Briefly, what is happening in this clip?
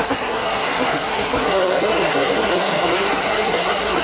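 Two-car KiHa 40 diesel railcar train passing.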